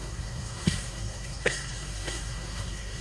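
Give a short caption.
Forest ambience: a steady high-pitched insect drone over a low wind rumble on the microphone.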